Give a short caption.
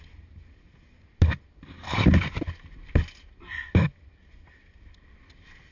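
Helmet-mounted camera and caving gear knocking and scraping against rock in a tight cave crawl.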